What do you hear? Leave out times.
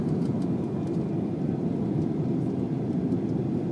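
Steady roar of jet engines and rushing air heard inside an airliner cabin as it descends on approach, with a faint, high, steady whine above it.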